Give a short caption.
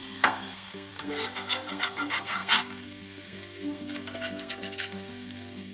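Hash browns sizzling on a Blackstone steel griddle while a metal spatula scrapes, chops and turns them in quick strokes.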